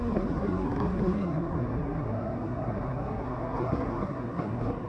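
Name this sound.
vehicle engine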